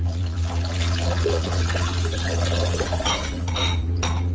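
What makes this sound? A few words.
water tap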